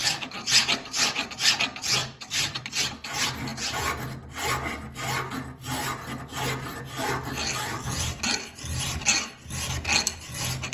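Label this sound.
file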